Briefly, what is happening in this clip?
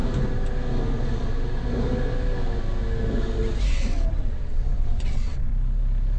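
Cat 914G wheel loader's diesel engine running, heard from inside the cab with a steady drone.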